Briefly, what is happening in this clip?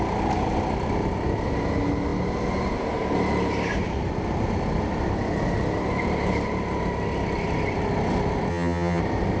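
Go-kart engine running hard through a lap, its pitch dipping and climbing again several times as the kart slows for corners and accelerates out.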